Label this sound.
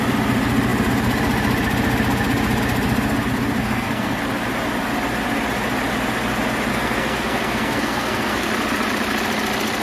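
diesel engine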